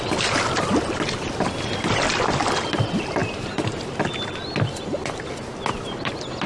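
Footsteps, a run of sharp knocks at about two a second, slightly uneven.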